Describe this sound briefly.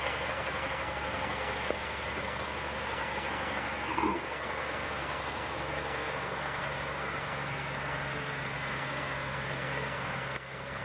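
Caterpillar C12 straight-six diesel engine of a 1997 Kenworth T600 dump truck idling steadily.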